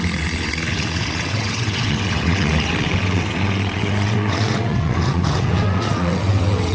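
Demolition derby cars' engines running and revving, several at once, their pitches shifting up and down, with shouting voices faint in the background.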